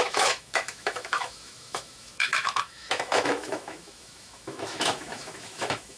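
Small plastic stacking paint-palette trays being taken out and handled, giving irregular groups of light plastic clacks and knocks.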